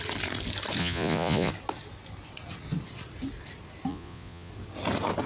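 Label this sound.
watering can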